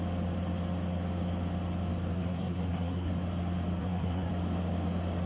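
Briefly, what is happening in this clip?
Takeuchi TL126 compact track loader's diesel engine running steadily, with a deep, even hum.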